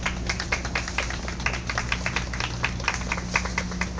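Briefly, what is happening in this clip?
Scattered clapping from a small crowd.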